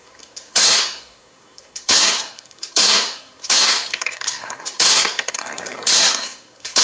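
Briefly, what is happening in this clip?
Umarex Glock 19 Gen 3 CO2 BB pistol, non-blowback, firing .177 steel BBs in rapid single shots.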